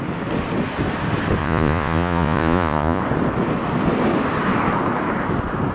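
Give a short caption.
Strong wind rushing and buffeting the microphone, a steady noise with gusty low rumble.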